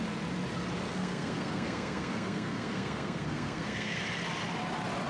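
Quarter midget race cars' small Honda four-stroke single-cylinder engines running flat out around the track, a steady din of several engines together. From about two-thirds of the way in, the pitch of a nearer car rises and falls as it passes.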